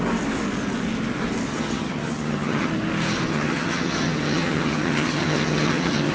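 NASCAR stock cars' V8 engines at racing speed as several cars pass close by a track-level camera, giving a loud, continuous, dense engine sound.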